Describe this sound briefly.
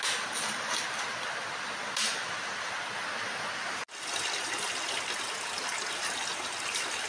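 Steady rushing of a stream under scattered knocks and steps through brush.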